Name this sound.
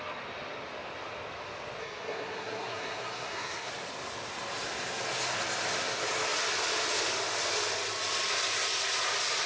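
jet airliner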